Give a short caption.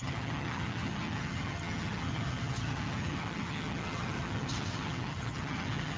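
Construction-site din carried by a steady low drone of heavy machinery, like a diesel engine running without change, with scattered sharp knocks throughout.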